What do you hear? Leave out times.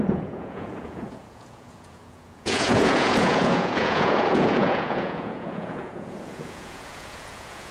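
Thunder from close lightning strikes.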